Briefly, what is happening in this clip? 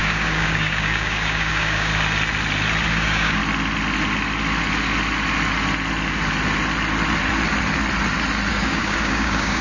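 Small compact farm tractor's engine running steadily while it is driven, its loudness barely changing.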